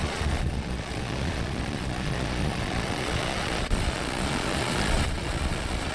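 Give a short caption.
Muddy floodwater rushing through an open canal excavation, a steady loud noise with wind buffeting the microphone.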